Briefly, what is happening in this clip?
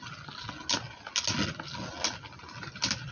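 Two Beyblade spinning tops whirring in a plastic bowl and knocking together, with about five sharp clicks as they clash.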